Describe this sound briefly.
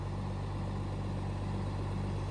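An old Scania cab-over truck's diesel engine idling steadily.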